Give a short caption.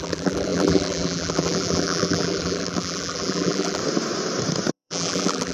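Skateboard wheels rolling over rough concrete.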